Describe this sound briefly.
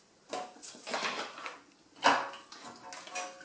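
Glass spice jars and bottles clinking against each other and the wire basket as they are taken out by hand: a series of separate knocks with a short ring after each.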